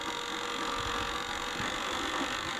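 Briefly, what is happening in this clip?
Master Lock 2953AT 12-volt DC portable winch running steadily under load as it hauls a freewheeling lawn tractor on its cable: an even electric-motor whine with gear noise. The owner takes this noise to be normal for the winch.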